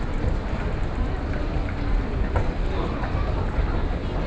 Taipei, Taiwan - Walking in the underground mall
Walking in the underground mall, Direction to MRT station, Clammy cloudy, Binaural recordings, Zoom H4n+ Soundman OKM II
Taipei City, Taiwan, 10 February